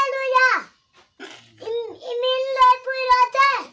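A young boy's loud, high-pitched voice chanting prayer in long drawn-out phrases: one in the first second, a short rising and falling one about two seconds in, and a longer held one ending just before the end.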